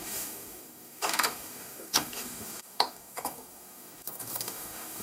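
A few faint, scattered clicks and light handling noises, short and unevenly spaced, as a USB cable is plugged in and the mouse is handled on the bench.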